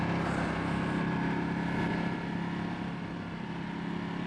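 Ducati Multistrada 1200S V-twin engine running steadily at a light cruise, getting a little quieter over the second half as the bike eases off, with wind rushing over the microphone.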